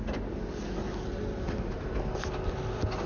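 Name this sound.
room tone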